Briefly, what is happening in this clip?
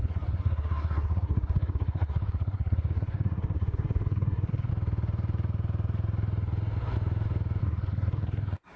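Mahindra Mojo motorcycle's single-cylinder engine running steadily as the bike rides along, heard loud from the rider's position.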